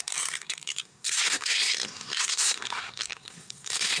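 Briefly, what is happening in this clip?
Packing tape being pulled off its roll and wound tightly around a crown-grafted olive stump to bind the scions.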